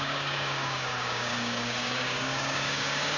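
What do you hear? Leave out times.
Car engine held at high revs in a burnout, with a hiss of tyre noise.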